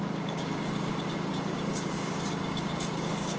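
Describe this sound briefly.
Circular sawmill running with its large blade spinning free, not cutting, and its flat drive belt turning: a loud, steady mechanical drone with a few short hisses over it.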